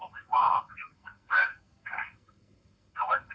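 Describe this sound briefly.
A caller's voice coming through a telephone handset, thin and cut off in the lows and highs as a phone line makes it, speaking in short phrases and giving instructions, over a faint steady hum.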